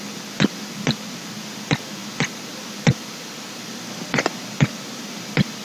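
Computer mouse clicking about ten times, sharp separate clicks half a second to a second apart, while a web page is scrolled, against near silence.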